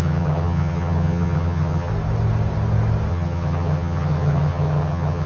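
Large hanging gong ringing out after a strike, its low hum fading slowly with a steady wavering beat about twice a second.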